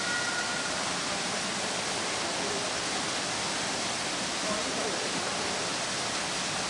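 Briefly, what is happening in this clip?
An aquarium waterfall pouring steadily into the pool, making an even, continuous rush of water.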